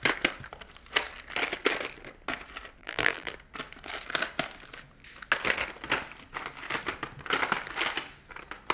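Clear plastic bags crinkling and small hard plastic cases clicking against each other as a hand rummages through a cardboard box of packed items, in a string of irregular rustles and clicks.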